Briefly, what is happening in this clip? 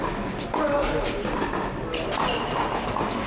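Tennis balls being struck by rackets and bouncing on an indoor hard court, a string of sharp pops and knocks with echo from the hall, over background voices talking.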